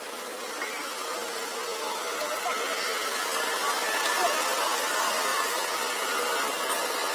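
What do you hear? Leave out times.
Outdoor background: a steady hiss of insects with faint distant voices, slowly growing louder.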